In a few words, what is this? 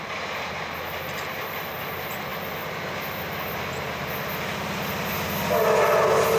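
passenger train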